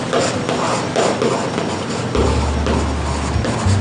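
Chalk writing on a small blackboard: a run of short, irregular scratching strokes as a word is written out.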